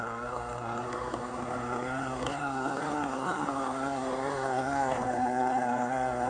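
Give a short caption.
Small 4.6 cc glow-fuel (nitro) engine of an HPI Savage RC monster truck idling steadily.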